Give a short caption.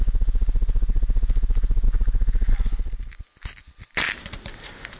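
Wind buffeting the microphone of a camera carried by a moving skier.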